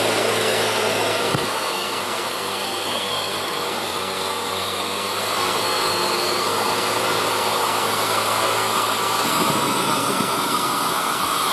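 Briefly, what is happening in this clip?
Homemade turbojet built from a small turbocharger being started: a petrol leaf blower's engine runs, forcing air through it.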